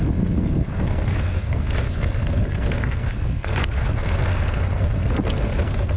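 Loud, steady low rumble with wind buffeting the microphone, and a couple of faint ticks about four and five and a half seconds in.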